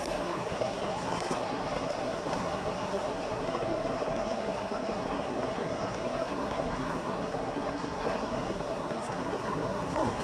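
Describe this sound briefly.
Golf cart driving over a gravel road: tyres crunching and popping on loose stones, the cart rattling over bumps, with a steady motor hum underneath.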